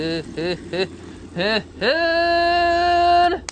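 A man singing or vocalizing without words: a few short quick syllables, then one long held note starting a little past one and a half seconds in.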